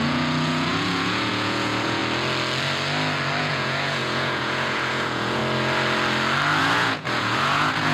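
Engine of a 950 kg free-class modified pulling tractor running at full revs as it drags the weight sled down the dirt track. Its pitch wavers over the second half, dips sharply for a moment about six and a half seconds in, and drops away abruptly at the very end.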